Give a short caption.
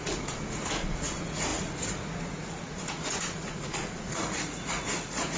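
Scissors snipping through a crumpled kraft-paper mailer bag, with the paper crinkling and rustling under the hands.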